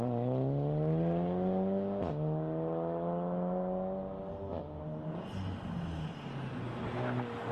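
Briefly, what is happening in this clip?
Volkswagen Golf R Mk7's turbocharged 2.0-litre four-cylinder on an aftermarket performance exhaust, accelerating hard through the gears. The pitch climbs through each gear and drops at each upshift, with sharp cracks from the exhaust at several of the shifts.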